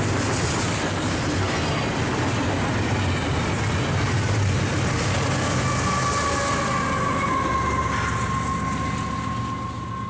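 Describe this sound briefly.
Union Pacific double-stack freight train rolling past: a steady rumble and clatter of wheels on the rails.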